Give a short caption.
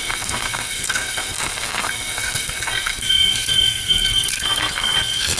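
Hand tools and metal motorcycle parts clicking, knocking and scraping as the bike is taken apart, over a steady hiss.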